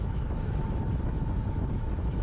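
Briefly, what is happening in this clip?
Wind rushing over the microphone of a bike-mounted camera at racing speed, about 23 mph, a steady rumble mixed with road-bike tyre noise on asphalt.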